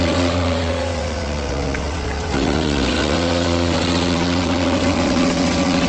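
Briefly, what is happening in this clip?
Swaraj 855 FE tractor's three-cylinder diesel engine revved hard at high throttle while hauling a harrow through the soil. Its pitch sags.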